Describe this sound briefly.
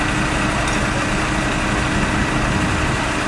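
Steady hum of idling engines, broken into several stretches by sudden brief dropouts.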